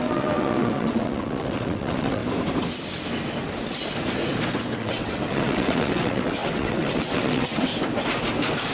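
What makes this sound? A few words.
passenger train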